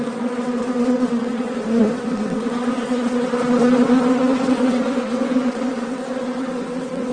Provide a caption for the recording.
A swarm of wasps recorded in my backyard with a Sony PCM D100.
Insect, Fly, Swarm, Wasp, Bee, Buzz